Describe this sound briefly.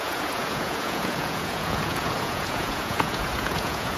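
Steady heavy rain falling.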